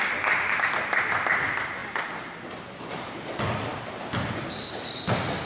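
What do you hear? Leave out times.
Basketball game on a hardwood gym court: ball bounces and footfalls.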